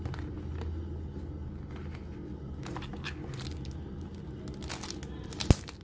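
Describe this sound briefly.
Clear plastic packaging and a cellophane sleeve being handled and peeled off a notebook: irregular crinkling and crackling with a few sharp snaps.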